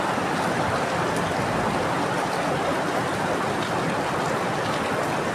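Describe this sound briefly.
Heavy rain falling steadily: an even rushing hiss with faint scattered drop ticks.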